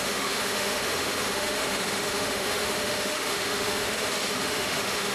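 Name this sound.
machinery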